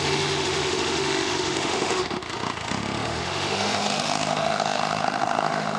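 Compact car's engine running steadily, dipping briefly about two seconds in, then coming back at a slightly higher, steady pitch.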